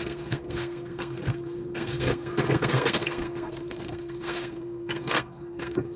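Crisp napa cabbage leaves snapping and crackling as they are pulled apart, then a knife crunching through the cabbage head on a wooden chopping block, with a sharp knock near the end.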